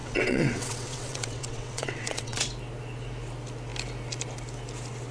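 Scattered soft clicks and rustles of bags and loose items being handled as a car's interior is searched, over a steady low hum. A brief voice sound comes about half a second in.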